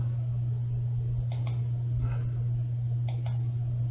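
Two quick pairs of sharp clicks, about a second and a half apart, over a steady low electrical hum.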